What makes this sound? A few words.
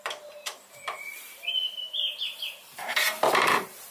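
metal tools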